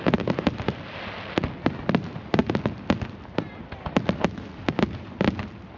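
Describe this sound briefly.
Large fireworks display: a dense, continuous barrage of bangs and crackling bursts.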